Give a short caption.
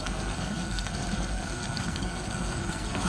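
Dried silver pomfret (rupchanda shutki) frying in oil in a steel saucepan, sizzling.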